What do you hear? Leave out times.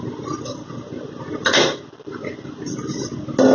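Stainless-steel bowl and steel mixer jar clinking and knocking as crumbly cooked ragi is scooped by hand from the bowl into the jar.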